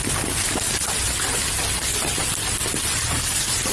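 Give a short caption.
Light rain falling on a window: a steady hiss with many scattered taps of single drops.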